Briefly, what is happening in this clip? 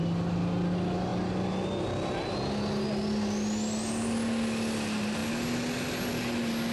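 Turbocharged pulling tractor engine at full power under load.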